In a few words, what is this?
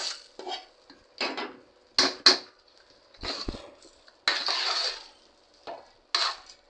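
sizzling tempering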